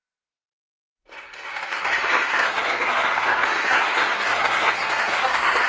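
Applause from many people clapping, coming in after a second or so of complete silence, swelling quickly and then holding steady.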